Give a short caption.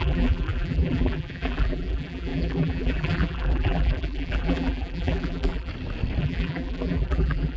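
Wind buffeting an action camera's microphone and knobby tyres rolling over dirt and rocks as a mountain bike rides down rough singletrack, with frequent knocks and clatter from the bike over bumps.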